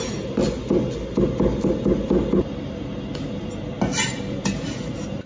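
Cleaver chopping garlic on a plastic cutting board: a quick run of about eight sharp knocks, then a few scattered knocks and blade scrapes, cutting off shortly before the end.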